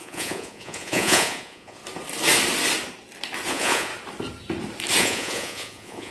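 Gift-wrapping paper being torn and crumpled off a cardboard toy box, a series of papery rustles and rips about once a second.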